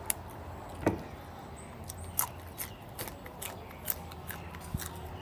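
A person biting and chewing a crisp raw yard-long bean: a series of irregular sharp crunches.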